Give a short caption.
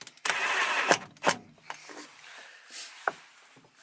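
Power drill running in short bursts, driving screws to fix a wooden panel in place.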